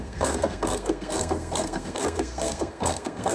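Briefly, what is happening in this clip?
Hand socket ratchet clicking in quick runs of short clicks as it backs out a screw holding a motorcycle saddlebag latch cover.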